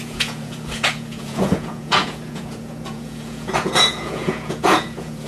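Scattered knocks and clicks of kitchen cupboards, a door and containers being handled off to one side, about ten short strokes over a few seconds. A steady low hum runs underneath.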